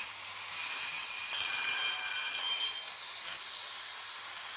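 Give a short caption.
Angle grinder with an abrasive disc grinding the weld on a steel pipe joint.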